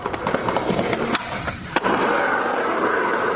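Skateboard wheels rolling on pavement, a steady gritty rolling noise with a few sharp clicks in the first half. It gets suddenly louder about halfway through.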